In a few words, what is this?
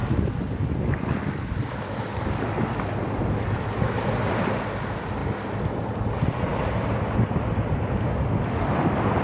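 ocean waves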